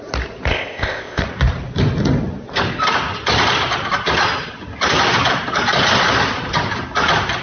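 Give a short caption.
Irregular thuds and knocks of a person moving through a gym obstacle course: body contact on a floor mat, hands and feet on wooden wall bars, and a landing on a crash mat.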